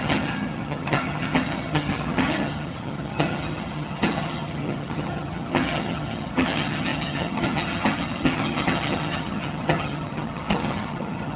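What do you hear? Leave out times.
Passenger train coaches rolling past, their wheels clicking over rail joints in a steady clickety-clack over a continuous rumble.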